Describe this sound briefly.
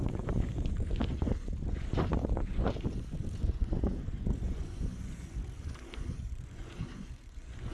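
Mountain bike riding a dirt pumptrack: tyres rolling over the packed-dirt rollers with wind buffeting the microphone, and many short clicks and rattles from the bike.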